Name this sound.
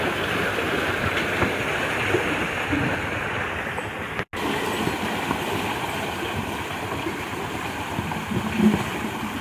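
water wheel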